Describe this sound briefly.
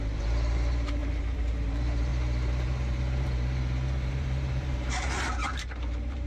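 Off-road 4x4's engine running under load, heard from inside the cab as it crawls along a rutted dirt track.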